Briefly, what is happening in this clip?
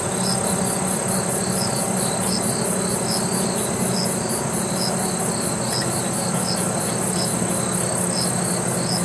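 Insects singing.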